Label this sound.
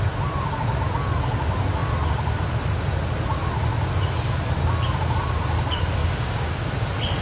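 bird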